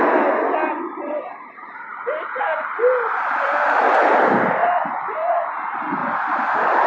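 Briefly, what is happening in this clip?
Cars passing close by on a road.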